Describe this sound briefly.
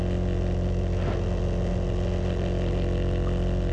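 Marine trawler's diesel engine running steadily at a constant pitch, heard on board.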